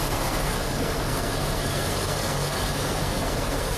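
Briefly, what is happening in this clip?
Inside a city bus: the engine running with steady road and cabin noise.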